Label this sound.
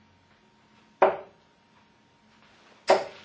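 dartboard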